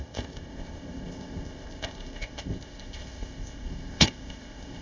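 Car engine idling in neutral: a steady low hum heard from inside the cabin. A single sharp knock sounds about four seconds in.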